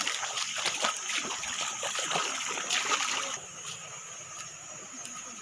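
Footsteps splashing and sloshing through a shallow, rocky stream, irregular and close; the splashing stops about three and a half seconds in, leaving the stream's steady trickle.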